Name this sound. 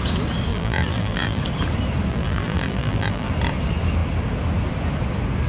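cormorant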